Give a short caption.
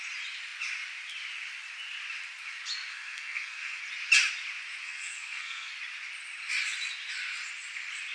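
Nature recording of a dense, steady chorus of high-pitched animal calls.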